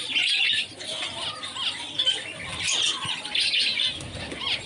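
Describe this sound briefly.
Many small birds chirping and twittering without a break.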